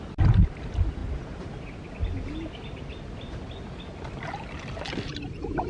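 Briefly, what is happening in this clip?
Shallow stream water sloshing and splashing in short, scattered bursts as someone wades and moves their hands through it along the bottom, over a steady hiss of flowing water.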